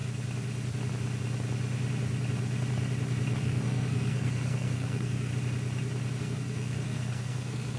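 Truck engine running steadily, a low, even drone that swells slightly midway.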